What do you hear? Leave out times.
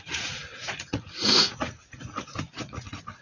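Knife scraping and slicing along a sea bass fillet on a cutting board as the skin is cut away from the flesh.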